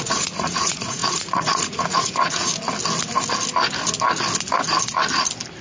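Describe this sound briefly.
Poppy seeds and green chillies being ground to a paste on a grinding stone.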